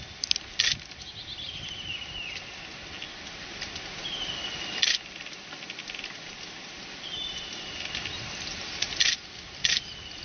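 A bird repeating a short falling whistle about every three seconds over faint rustling, with a few sharp clicks or snaps in between.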